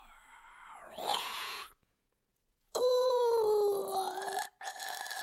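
A person's voice making drawn-out wailing, moaning noises in imitation of a shark: three long calls, the loudest starting about two and a half seconds in and sliding slowly down in pitch, the last held steadier and higher.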